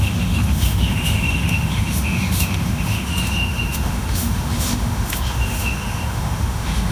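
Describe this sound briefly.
A dog licking and mouthing a raw whole lake herring, giving scattered small wet clicks, over a steady low background rumble.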